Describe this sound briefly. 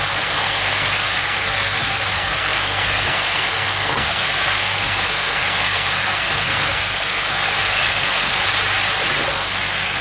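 Shredded potato and carrot frying in a pan, a steady sizzle as it is stirred and turned with a metal spatula, with a couple of light knocks of the spatula against the pan.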